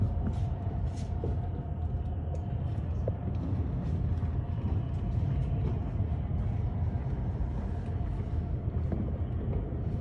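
Steady outdoor street ambience: a low rumble of idling emergency vehicle engines under a faint steady hum, with indistinct voices in the distance.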